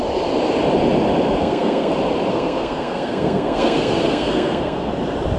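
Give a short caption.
Ocean surf breaking and washing up a sandy beach, rising and falling in loudness as each wave comes in.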